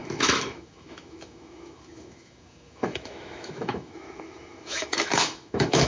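Small craft scissors snipping a narrow strip of cardstock into a banner tip, with a few soft cuts and paper handling. Near the end come two sharp clacks, the loudest as the scissors are set down on the wooden desk.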